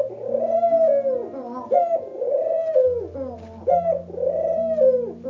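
Feral pigeons cooing: a run of repeated coos, each rising and then falling in pitch, about one a second.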